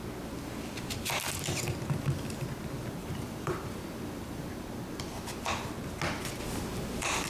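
Kitchen knife slicing through zucchini and striking a bamboo cutting board. There are several sharp knocks at uneven intervals: a quick cluster a little over half a second in, then single cuts spaced farther apart.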